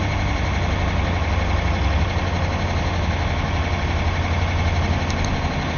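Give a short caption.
Heavy diesel engines of a Cat 336D excavator and a Cat 740 articulated dump truck running steadily as the excavator loads the truck, a deep, even rumble.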